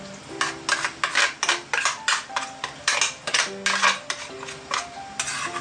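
Grated jinenjo (Japanese mountain yam) being ground in a suribachi mortar with a pestle: rhythmic scraping strokes, about three a second.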